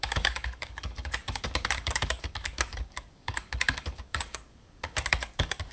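Computer keyboard typing: a quick, uneven run of key clicks that cuts off suddenly about five and a half seconds in.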